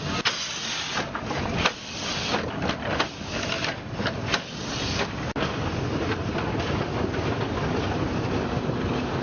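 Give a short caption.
Narrow-gauge steam locomotive passing close by.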